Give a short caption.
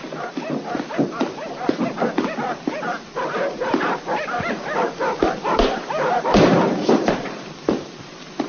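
Footsteps and knocks on wooden stairs and floorboards.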